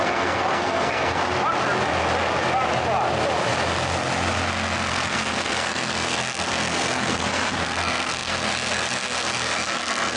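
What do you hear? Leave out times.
A pack of Bandolero race cars with small single-cylinder Briggs & Stratton engines running flat out around a short oval, a steady loud buzz with short rises and falls in pitch as cars pass and lift for the turns.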